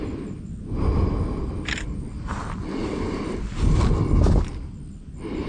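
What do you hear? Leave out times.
Rustling and handling noise in dry grass.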